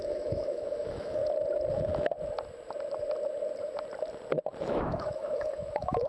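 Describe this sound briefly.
Muffled water noise from a camera held underwater while snorkeling: irregular swishing and gurgling rushes of water over a steady low tone.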